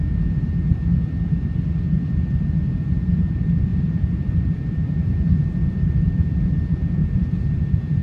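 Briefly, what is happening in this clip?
Cabin noise of an Airbus A380-800 at takeoff thrust, lifting off and climbing out: a loud, steady deep rumble of its four jet engines and the airflow, heard from inside the cabin.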